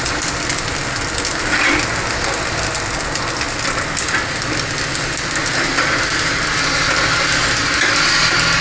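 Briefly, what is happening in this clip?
Yellow sticky rice frying in oil in a frying pan over a high gas flame, crisping on the bottom: a steady sizzle with scattered small crackles.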